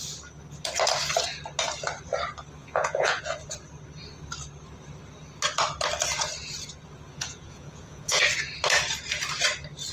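Metal spoon scraping and clinking against a stainless steel mixer-grinder jar and steel bowl while scooping out ground dal paste. It comes in short clusters of clinks and taps every couple of seconds.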